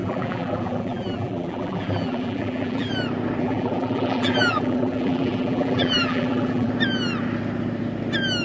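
The Pratt & Whitney R-985 nine-cylinder radial engine of a DHC-2 Beaver floatplane runs steadily as the plane skims the water on its floats after landing, growing louder as it comes closer. From about a second in, a bird gives short down-slurred calls, roughly one a second.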